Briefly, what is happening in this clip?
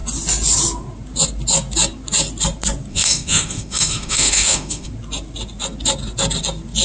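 Pen scratching across paper in many short, quick, irregular strokes, as lines are scribbled in.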